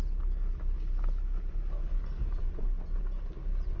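Off-road vehicle driving slowly over a rough dirt trail, heard from inside the cab: a steady low rumble from the engine and tyres, with scattered small knocks and rattles.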